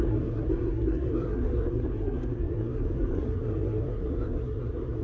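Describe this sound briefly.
Steady wind rush and rumble buffeting the microphone of a handlebar-mounted camera on a road bike riding at time-trial speed, with tyre noise from the asphalt mixed in.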